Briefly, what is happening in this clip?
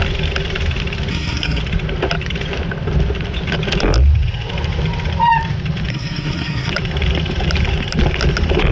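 Bicycle rolling down a rough dirt trail over roots: a steady rumble from the tyres with frequent knocks and rattles as the bike jolts over bumps.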